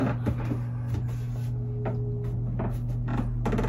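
Scattered faint knocks and shuffling from a person moving about and searching the room, with a few sharper clicks in the first second and again near the end, over a steady low electrical hum.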